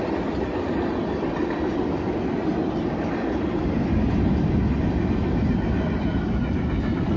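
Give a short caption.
Freight cars of a manifest train rolling through a grade crossing: a steady loud rumble of steel wheels on rail with rhythmic clickety-clack over the rail joints.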